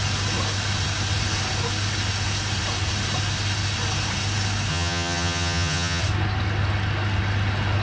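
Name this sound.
washing machine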